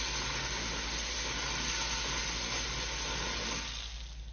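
Power tool running steadily with a hissing whir for about four seconds, chewing into the rounded-off head of a brake mount bolt so an Allen key can grip it; it winds down near the end.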